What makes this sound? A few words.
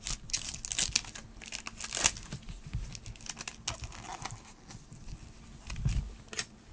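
plastic sleeve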